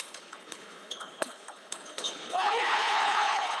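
Table tennis rally: a ball clicking off bats and table in a quick irregular series of sharp clicks in a large hall. About two and a half seconds in the rally ends and a loud burst of shouting and cheering from several voices takes over.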